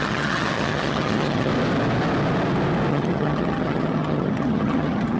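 Loud, steady jet roar from the Red Arrows' formation of BAE Hawk jets flying overhead.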